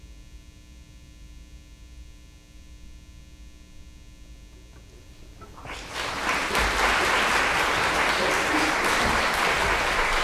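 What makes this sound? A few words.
audience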